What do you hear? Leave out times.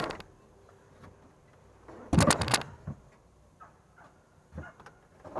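Knocks and thuds of a dirt bike being shifted about on a wooden truck-bed floor, in separate clusters.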